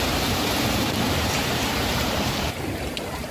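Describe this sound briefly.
Floodwater gushing up out of a storm-sewer manhole and drain grate, a steady rushing churn of water: the sewer is overloaded by a cloudburst and is backing up into the street.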